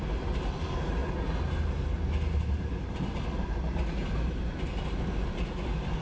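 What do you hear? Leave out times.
Freight train of covered hopper cars rolling past at steady speed: a continuous low rumble of steel wheels on rail, with scattered clicks and clacks as the wheels pass over the rail joints.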